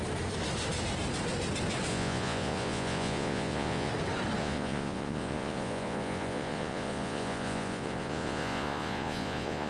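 Freight train's container wagons rolling past at speed, the steady rumble and rattle of wheels on the rails. The last wagons go by about halfway through, and the sound thins out near the end.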